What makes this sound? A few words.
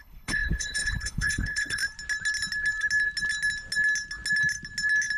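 goat bell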